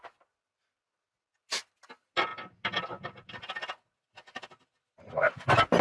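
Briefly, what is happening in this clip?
Steel parts being handled and fitted together on a workbench: irregular clinks, knocks and rattles as a gas ring burner is set into a black steel stand and fixed in place.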